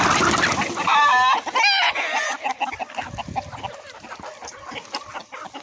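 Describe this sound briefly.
A mixed flock of chickens clucking, many short calls overlapping.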